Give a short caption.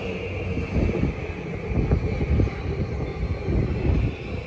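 JR East E235-series Yamanote Line electric train passing close by. Its wheels thump irregularly over the rail joints, under a high, steady whine.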